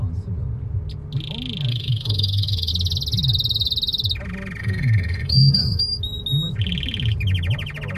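Domestic canary singing in a string of varied phrases, starting about one and a half seconds in: a long rolling trill, then a lower trill, clear sliding whistled notes and several fast rattling trills, one after another.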